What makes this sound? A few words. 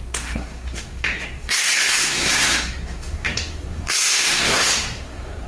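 ratchet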